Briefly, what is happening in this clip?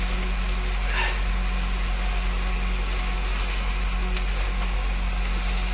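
Steady hiss of a gas stove burner and frying in a kadhai with a low hum underneath, just after raw chicken pieces have gone into the fried onions, with a few faint clicks of a ladle.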